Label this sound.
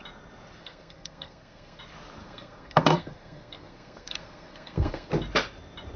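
handling noise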